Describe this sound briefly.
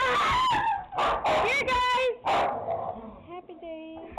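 Dogs barking and yipping in a scuffle, mixed with girls screaming and laughing. It comes in loud bursts.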